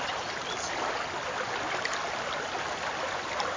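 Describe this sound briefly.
Lake water lapping and trickling against the shore, a steady, even splashing.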